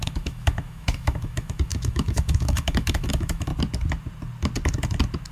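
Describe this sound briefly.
Typing on a computer keyboard: a quick, uneven run of key clicks that goes on through nearly the whole stretch, over a low steady hum.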